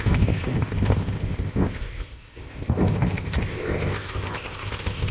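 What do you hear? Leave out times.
Mountain bike ridden fast down a dirt trail: wind buffeting the microphone, tyres on packed dirt and the bike rattling over bumps.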